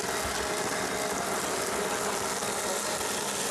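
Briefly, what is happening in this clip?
Mammotion Yuka robotic lawn mower driving across the grass, its electric motors giving a steady whine.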